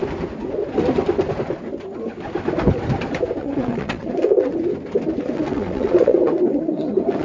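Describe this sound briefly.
Racing homer pigeons cooing, several birds overlapping in a continuous warbling coo.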